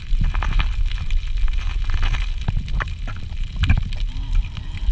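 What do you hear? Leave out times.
Underwater sound on a diver's camera: a low water rumble with scattered sharp clicks and knocks.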